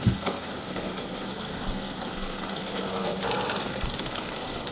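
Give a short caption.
Several Hexbug Nano vibrating toy bugs buzzing steadily and rattling as they skitter over a concrete floor, with a few sharp clicks as they knock into things.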